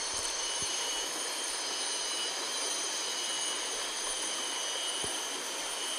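Steady rush of flowing river water, an even hiss with a few thin, steady high-pitched tones over it.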